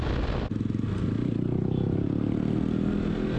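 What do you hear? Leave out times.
Motorcycle engine running at speed under heavy wind noise on a helmet-mounted microphone.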